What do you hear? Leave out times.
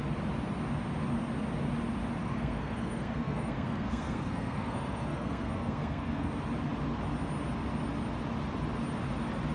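Taiwan High Speed Rail 700T trainset standing at the platform, its onboard equipment giving a steady low hum and rumble that does not change.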